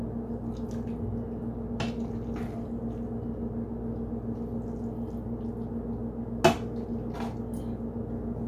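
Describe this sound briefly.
A ladle clinking against a pot and a ceramic bowl as vegetable soup is served: a handful of separate clinks at irregular times.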